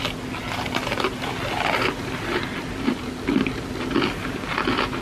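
A person chewing a chocolate sandwich cookie (a Java Chip Oreo) with cookie and creme together: quiet, irregular crunches and mouth sounds.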